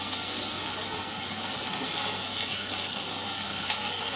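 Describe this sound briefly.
Massey Ferguson 3070 tractor running steadily under load while its rear-mounted mower cuts a standing crop, with a few sharp clicks.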